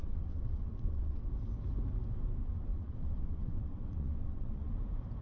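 Steady low rumble of a vehicle driving along a road: engine and road noise with no distinct events.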